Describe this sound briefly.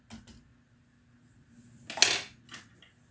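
Short metallic clinks and rattles in three bursts.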